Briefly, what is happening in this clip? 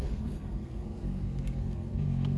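Volkswagen Polo's engine and exhaust note, heard from inside the cabin on the move. The pitch climbs under acceleration and drops at the gear changes.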